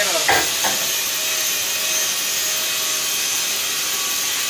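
Steady hiss of workshop background noise, with one sharp knock about half a second in and a brief bit of voice at the start.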